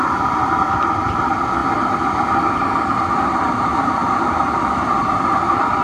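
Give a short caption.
Blower-fed burner of a drum furnace running steadily, a constant rush of air and flame while bronze melts in the crucible.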